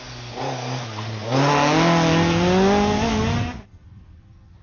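Ford Escort rally car's engine accelerating hard as it comes past close by, its note climbing steadily as it revs. The sound cuts off abruptly near the end, leaving a faint engine running far off.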